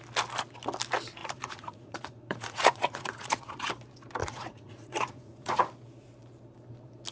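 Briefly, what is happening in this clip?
Upper Deck hockey card hobby box being opened by hand: cardboard flaps and card packs handled and set down on a glass counter, with scattered taps, clicks and rustles.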